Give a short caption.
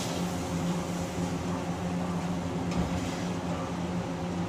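Steady hum of a commercial kitchen exhaust hood fan.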